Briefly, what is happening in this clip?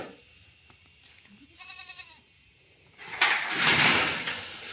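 Corrugated metal roofing sheets scraping and rattling as they are lifted and dragged over grass.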